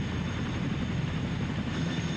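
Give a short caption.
Boeing CH-47 Chinook tandem-rotor helicopter running, with fast rotor chop under a high turbine whine.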